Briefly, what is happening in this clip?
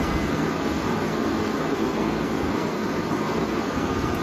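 Steady room background noise: an even hiss with a low hum, unchanging throughout, like a running air conditioner or fan.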